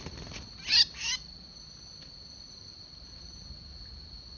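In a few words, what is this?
bird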